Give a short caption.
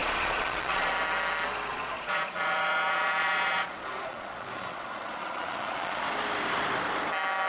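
Truck air horns blowing again and again as trucks drive past one after another.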